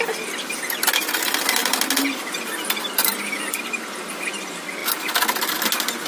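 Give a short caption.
Screwdriver driving screws into the TV's metal back panel, giving two short runs of rapid ratcheting clicks.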